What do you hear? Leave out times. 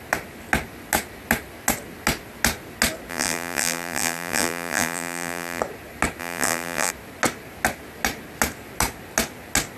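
Small hatchet chopping a spoon blank held upright on a wooden block.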